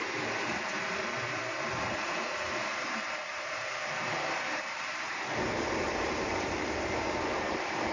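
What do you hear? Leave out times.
250 kVA diesel generator set with a Cummins Big Cam engine running with a steady drone.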